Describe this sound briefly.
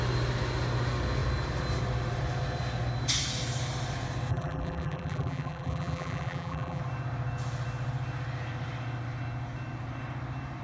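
Metra commuter train of bi-level gallery cars rolling past, with steady wheel-on-rail noise under the low, even drone of the diesel locomotive.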